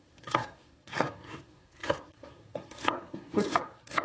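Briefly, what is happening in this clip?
Chef's knife chopping green onion and bell pepper on a wooden cutting board: runs of quick, sharp knocks of the blade hitting the board.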